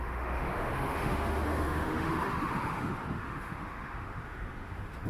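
A motor vehicle passing by on the street: a rumbling engine and road noise that swell up, peak after a couple of seconds and fade away.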